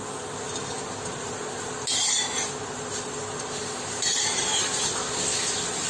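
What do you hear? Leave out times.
Steel spoon scraping fried ginger out of a kadai (wok) and tapping it onto a plate.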